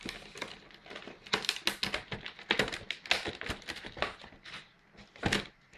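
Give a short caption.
Clear plastic blister packaging being pried open and handled, giving irregular crinkles and crackles.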